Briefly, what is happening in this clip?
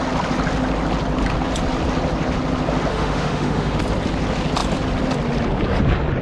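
Fishing boat's engine running with a steady low hum, with water rushing along the hull and wind buffeting the microphone.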